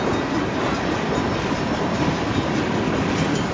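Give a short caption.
Loaded freight cars (tank cars and covered hoppers) of a long freight train rolling steadily past, with wheels clacking over the rail joints and the crossing. Wind noise on the microphone runs over it.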